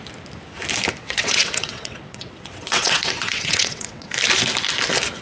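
Parcel packaging crinkling and crackling as it is opened by hand, in three bouts of rustling separated by short pauses.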